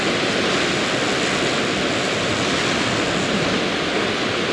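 Sea surf breaking and washing against a rocky shore, a steady rush of water.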